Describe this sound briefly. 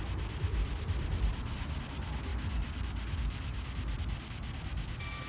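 Hissing static from the Ghost Tube ghost-box app.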